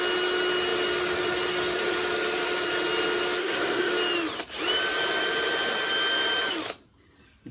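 Hand-held electric power tool with a cutter bit, running at high speed with a steady whine while it grinds out the bores of a hard plastic carburetor spacer so they do not overlap the carburetor's outlets. It cuts for about five seconds, pauses briefly, runs again for about two seconds, then stops.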